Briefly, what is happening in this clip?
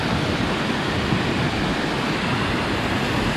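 A waterfall's steady rush of falling water, an even roar with no breaks.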